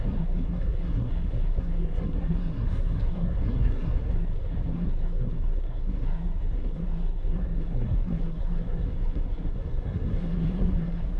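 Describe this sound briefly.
Dump truck's diesel engine and drivetrain running in a steady low drone, heard from inside the cab.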